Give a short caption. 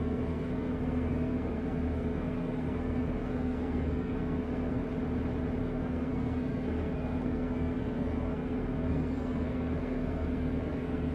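Construction machinery running steadily: a loud continuous hum held at one pitch, with a low uneven rumble underneath.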